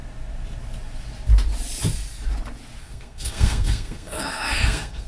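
A sudden thump about one and a half seconds in, then irregular rustling and knocks as a person moves about close to the microphone and settles into a chair.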